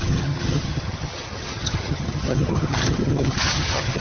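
Footsteps crunching through dry grass and brush, with wind buffeting the microphone as a low, uneven rumble. The brush rustles pick up about two and a half seconds in.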